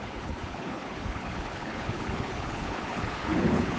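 Steady background noise of a hall, a low rumble with hiss and no clear events. There is a brief louder sound near the end.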